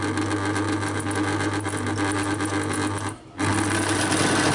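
Singer 99 electric sewing machine running slowly under foot-pedal control: a steady motor hum with the mechanism rattling. The machine is dry and needs oil, and its belt is stiff and squeaking. It cuts out briefly about three and a half seconds in, then runs on louder.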